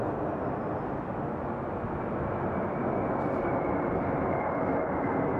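Jet engines of a flypast formation (a large four-engined tanker and a Tu-160 bomber, each with fighter escorts) making a steady rushing roar that grows a little louder about halfway through. A faint high whine drifts slowly down in pitch.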